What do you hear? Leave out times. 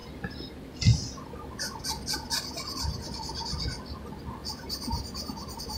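Wooden graphite pencil scratching on paper in short, quick sketching strokes, faint.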